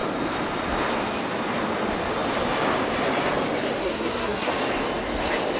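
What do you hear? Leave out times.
Airbus A330-200 jet engines on final approach.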